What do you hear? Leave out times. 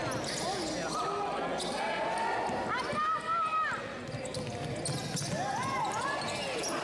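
Basketball game in a large gym: a basketball bouncing on the court, with players' and spectators' voices throughout, echoing in the hall.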